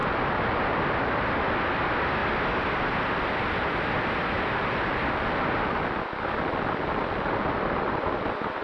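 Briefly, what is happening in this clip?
Propeller and wind noise from a radio-controlled model Cessna 188 in flight, heard by a camera on its nose: a loud, steady rush with a faint steady tone, easing briefly several times.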